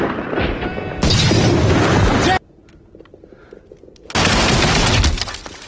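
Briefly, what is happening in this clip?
War-film battle sound.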